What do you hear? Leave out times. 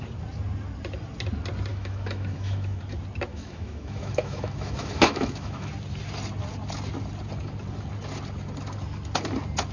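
Young green coconuts in their stalks being hooked with a metal pick and pulled about in a plastic basket: scattered sharp knocks and rustling.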